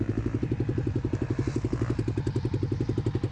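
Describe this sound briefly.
Kawasaki KLR250's single-cylinder four-stroke engine running as the dirt bike is ridden along a trail.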